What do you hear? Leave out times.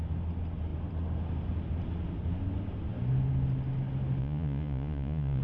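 Engine and road noise inside a moving vehicle's cabin, a steady drone.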